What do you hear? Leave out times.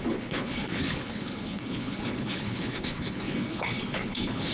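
Steel nail nippers snipping at a toenail: a few sharp clicks.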